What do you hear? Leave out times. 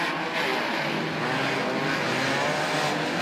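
A field of enduro race cars running together on a dirt track, many engines revving at once, their pitches rising and falling across one another.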